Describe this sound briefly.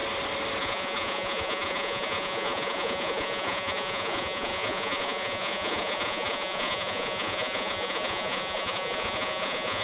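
70cc Black Stallion two-stroke bicycle engine running at a steady cruising speed, its pitch holding nearly constant with only a slight drift.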